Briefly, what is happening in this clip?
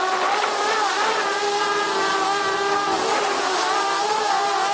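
DJI Mavic Mini's propellers and motors whining close up, a loud, steady buzz with several pitches stacked together.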